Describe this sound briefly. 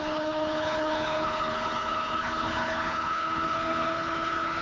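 STC2000 touring car's racing engine heard from inside the cockpit, held at high revs with its pitch climbing slowly along a straight.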